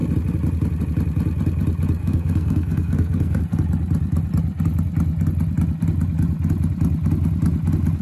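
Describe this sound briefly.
Benda BD300 Chinchilla's 298 cc water-cooled V-twin idling steadily through a modified exhaust.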